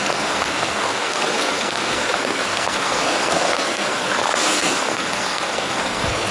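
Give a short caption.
Steady rain falling on a lake's surface, with scattered sharp ticks of close drops throughout.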